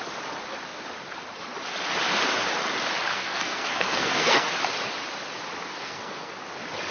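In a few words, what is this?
ocean waves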